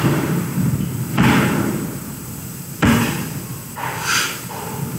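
Two sharp computer mouse clicks about a second and a half apart, each with a short fading tail, over a quiet room; a faint breath near the end.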